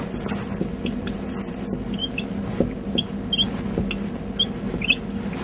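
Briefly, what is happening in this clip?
Whiteboard marker squeaking faintly as a word is written.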